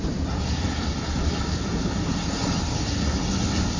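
GWR Collett goods 0-6-0 steam locomotive running along the line, heard close up at its side: a steady low rumble under a hiss that grows stronger about half a second in.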